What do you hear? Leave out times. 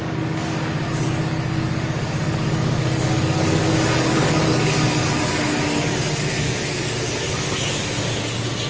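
CSX mixed manifest freight train passing.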